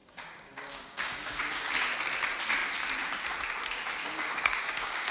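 Audience applause: a few scattered claps at first, then about a second and a half in the whole room joins in and keeps clapping steadily.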